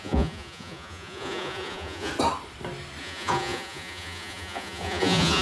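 A wooden utensil stirring in a stainless steel pot, knocking against it a few times, the first knock the strongest. Near the end comes the loudest sound, a half-second rush of air.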